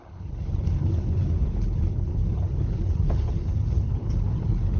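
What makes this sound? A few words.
car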